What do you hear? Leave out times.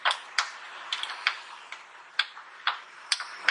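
Sharp metallic clicks and taps of a wrench being fitted and worked on the tailgate gas strut's mounting bolt, irregular and uneven in loudness.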